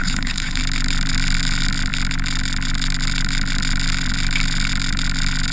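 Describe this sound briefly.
Outboard motor on a small fishing boat running at a steady speed, a constant even hum.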